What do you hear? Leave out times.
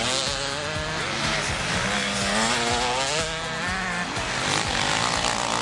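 Enduro motorcycle engines revving hard, the pitch climbing and dropping again and again as the bikes accelerate and shift.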